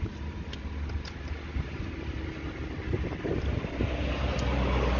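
Wind rumbling on the microphone, swelling to its loudest about four and a half seconds in, with a few faint clicks from a bicycle chain being worked by hand.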